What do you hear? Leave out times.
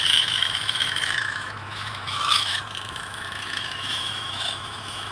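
Wood lathe running with a steady motor hum while a turning tool scrapes against the spinning wood. The scraping swells and eases in uneven strokes.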